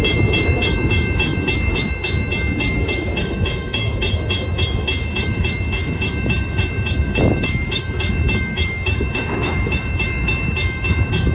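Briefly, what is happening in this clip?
Freight train tank cars rolling past close by: a continuous rumble of steel wheels on rail.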